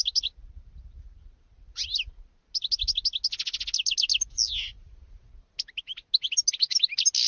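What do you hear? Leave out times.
European goldfinch singing.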